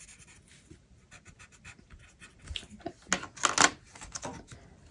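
Mondo Llama metallic colored pencil scribbling on paper in rapid, even back-and-forth strokes to fill a swatch, with a few louder scratchy strokes about three seconds in.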